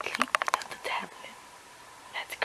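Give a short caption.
A woman whispering.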